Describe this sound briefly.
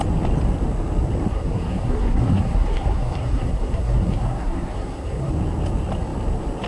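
Steady low rumble heard inside a Jeep Grand Cherokee's cabin as it crawls slowly through a flooded, rocky trail, with scattered light clicks and knocks.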